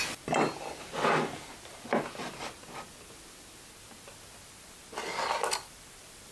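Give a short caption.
Handling sounds on a plywood workpiece.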